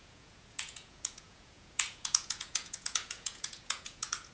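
Typing on a computer keyboard: a few separate keystrokes, then a quick run of keystrokes from about two seconds in.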